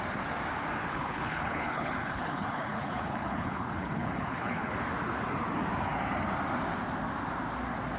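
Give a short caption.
Road traffic passing close by, mixed with the distant roar of a jet airliner's engines after touchdown, swelling and fading as vehicles go past.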